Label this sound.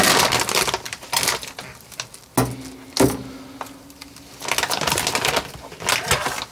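plastic bag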